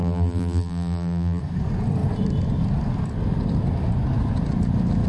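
Wind buffeting the microphone of a phone carried on a moving bicycle: a steady low rumble with a few faint ticks.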